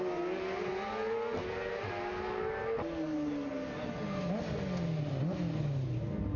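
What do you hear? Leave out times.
Racing sidecar engines revving hard and changing gear as several outfits pass one after another, their pitch rising and falling over and over.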